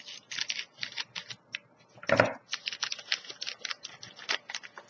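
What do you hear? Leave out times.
A plastic bag of Wise popcorn crinkling in quick, crackly rustles as it is handled and lifted out of a cardboard snack box.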